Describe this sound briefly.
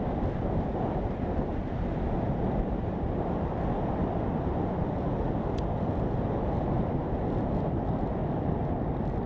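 A vehicle engine running steadily.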